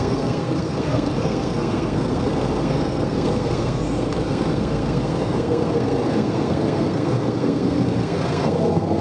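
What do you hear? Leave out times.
Boeing 737 take-off heard from the cockpit: jet engines at take-off thrust with a heavy rumble from the wheels on a bumpy runway.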